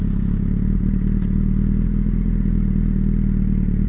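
Large-displacement motorcycle engine running steadily at idle speed, pulling the bike along in second gear with no throttle applied; the note holds even, with no revving.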